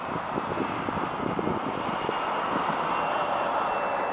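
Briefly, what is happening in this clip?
Radio-controlled Edge 540 aerobatic model plane flying overhead.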